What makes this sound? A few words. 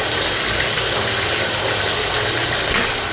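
running water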